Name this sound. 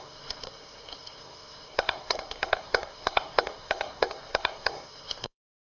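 clicks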